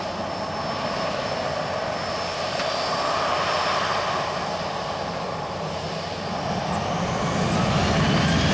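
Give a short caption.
Boeing 737-900's CFM56 turbofan engines running as the jet taxis past, with a steady high whine over the jet noise.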